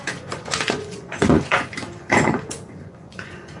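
Tarot cards being shuffled by hand: a quick run of flicks and slaps, with louder slaps about one and a half seconds in and again near the middle, then quieter near the end.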